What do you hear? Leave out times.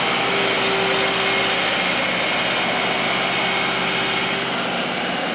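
A Bobcat S300 skid steer loader's diesel engine running steadily at working speed, with a steady whine above the engine noise, as the machine drives and raises and lowers its loader arms.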